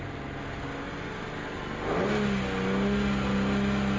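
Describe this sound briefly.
2008 Holden Commodore's 3.6-litre V6 running at about 3000 rpm.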